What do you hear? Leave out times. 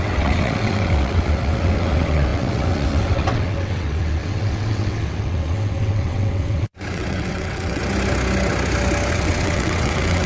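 Doosan 140W wheeled excavator's diesel engine running steadily as it digs and loads soil.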